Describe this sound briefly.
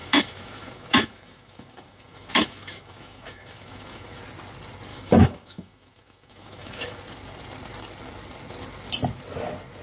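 Metal kitchen tongs clicking and tapping against a pan while turning battered fish pieces in sauce: a few scattered sharp clicks.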